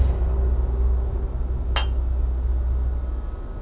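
A single light clink of crockery about two seconds in, with a brief ring, over a steady low hum.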